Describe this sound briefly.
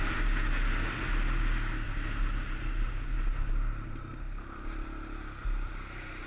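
ATV engine running under way with heavy wind buffeting on the mounted camera's microphone.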